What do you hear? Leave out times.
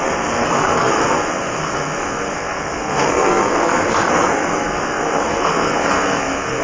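Excavator with a demolition grapple running steadily while it tears into building rubble, with sharp crashes of breaking and falling debris several times.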